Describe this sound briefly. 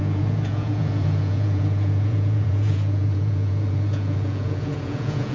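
Concrete paving machine's engine running steadily, a deep drone with a few faint clicks from the machinery.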